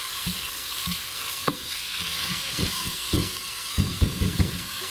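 Seasoned ground beef sizzling steadily in a nonstick pot while a spoon stirs and scrapes through it, with a quick run of soft stirring knocks near the end.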